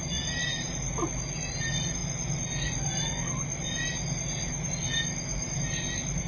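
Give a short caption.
A steady high-pitched insect trill throughout.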